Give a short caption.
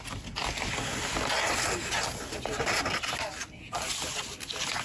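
Paper pages and card inserts of a handmade junk journal being turned and handled: irregular paper rustling and swishing with the odd sharp tap of card.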